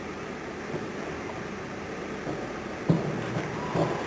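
Steady hiss of a diving-pool hall's ambience. A single sudden thud comes about three seconds in, from the springboard dive.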